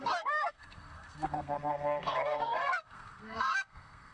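Canada geese honking: a quick run of short honks that rise and fall in pitch, then a longer drawn-out call in the middle, and one more short honk near the end.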